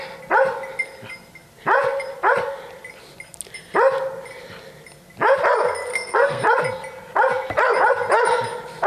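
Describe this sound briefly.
Hunting hounds baying at a cornered young wild boar. The barks drop in pitch.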